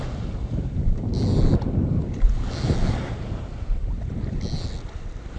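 Wind buffeting the microphone over small waves lapping against the boat, with a short hiss recurring every second or two.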